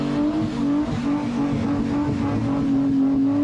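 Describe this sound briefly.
Nissan 350Z's swapped VQ35HR V6 held at high revs through a burnout, with the rear tyres spinning.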